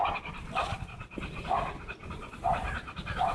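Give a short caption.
American bully dog panting in a steady rhythm of short breaths.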